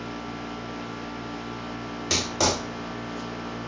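Two quick sharp strikes of a hammer on a punch against a concrete wall, about a third of a second apart, marking a starting dimple so the masonry drill bit won't wander. A steady low hum continues underneath.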